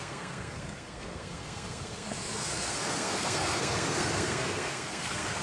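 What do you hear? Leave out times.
Black Sea waves breaking on the shore.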